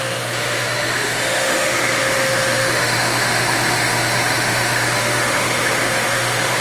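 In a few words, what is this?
pool pump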